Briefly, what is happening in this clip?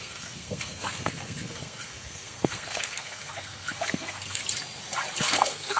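Hands sloshing and splashing in pond water while washing, with many small splashes and trickles.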